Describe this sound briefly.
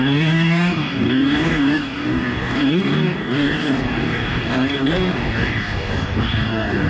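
KTM 150SX two-stroke single-cylinder motocross engine under hard riding, its pitch rising and falling back again and again with the throttle.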